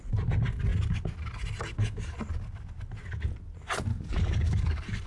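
Microfiber towel wiping leather-cleaner residue off a leather car seat: several scratchy rubbing strokes of cloth on leather, with one short sharp sound about three and a half seconds in.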